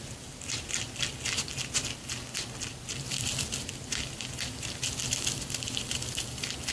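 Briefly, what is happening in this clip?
Prairie dog nibbling seeds off a millet spray: faint, quick crunching clicks that come in clusters.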